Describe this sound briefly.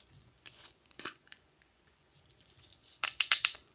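Small plastic toy containers being handled and opened by hand: scattered sharp clicks and scrapes of plastic lids and bodies.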